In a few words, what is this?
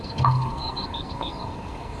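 birds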